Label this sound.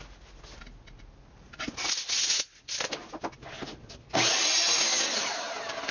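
drill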